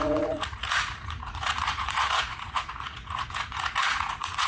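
Two plastic Rubik's Cubes being turned quickly by hand: a stream of irregular clicks and rattles as the layers snap round, with a sharper click about a second in and more near the end.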